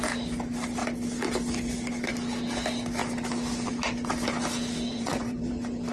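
Light clicks, taps and rustles of a small cardboard product box being handled and opened, with a sharper click about three and a half seconds in and another about five seconds in. A faint steady hum runs underneath.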